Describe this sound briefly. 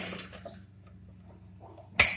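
Hand wire stripper pliers cutting and stripping the insulation of electrical cable wires.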